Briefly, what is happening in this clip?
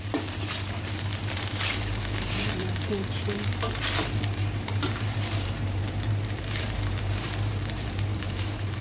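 Fusilli, bacon and chicken being stirred and tossed in a hot stainless steel pan, sizzling, over a steady low hum.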